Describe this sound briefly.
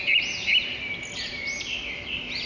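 Small birds chirping.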